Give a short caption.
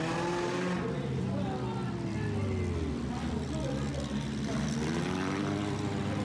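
Several demolition-derby cars' engines revving hard, their pitch rising and falling as they accelerate and reverse, with occasional thuds of cars ramming each other.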